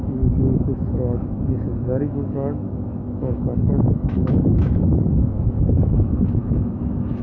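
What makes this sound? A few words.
machine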